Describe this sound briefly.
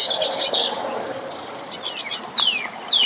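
Several wild birds chirping and calling.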